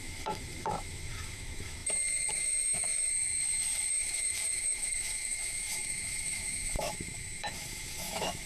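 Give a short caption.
Grated coconut frying in a metal kadai, stirred and scraped around the pan with a spatula in repeated strokes, with light sizzling.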